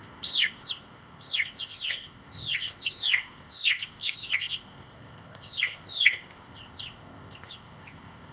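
A flock of three-week-old chicks peeping: short, high calls that fall in pitch, several a second, thinning out briefly about three-quarters of the way through.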